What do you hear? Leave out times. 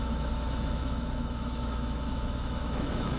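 Hirth 3202 two-stroke engine and pusher propeller of an ultralight running steadily at low power through landing and rollout. The engine is running on only one of its two magnetos after the ignition failure.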